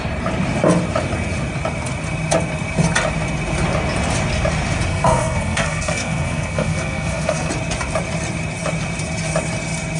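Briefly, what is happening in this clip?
Cow dung log-making machine running steadily, extruding a log of dung through its outlet pipe: a constant mechanical hum with scattered clicks and knocks.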